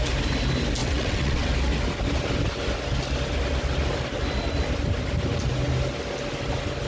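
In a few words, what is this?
rain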